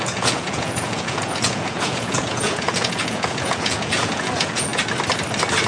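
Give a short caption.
Old stationary engines running together, a dense mechanical clatter full of clicks and knocks.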